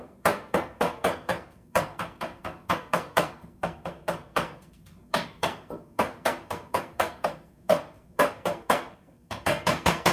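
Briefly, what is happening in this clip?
Metal cooking utensil striking and scraping in a metal pan, chopping up a cooking ground-meat mixture.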